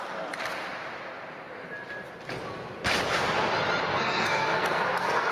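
A wrestler slamming down onto the ring canvas with a loud bang about three seconds in, followed by a couple of seconds of loud crowd noise ringing through the hall.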